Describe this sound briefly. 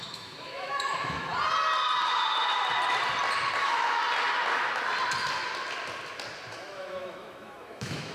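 Indoor volleyball match: the ball is struck and hits the court again and again, with shouting and voices ringing through the sports hall.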